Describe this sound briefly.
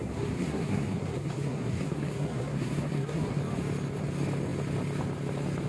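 Steady engine drone and road noise of a moving vehicle, heard from on board, unchanging throughout.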